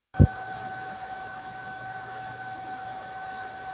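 A short thump as a video-call microphone opens, then steady background hiss with a low hum and a steady high whine from that open microphone.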